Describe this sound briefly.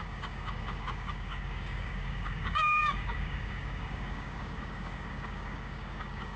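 Chickens calling.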